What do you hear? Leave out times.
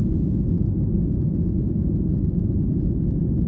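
Steady low roar of a jet airliner in flight, engine and airflow noise heard inside the cabin.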